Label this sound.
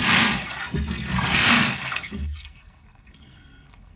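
washing machine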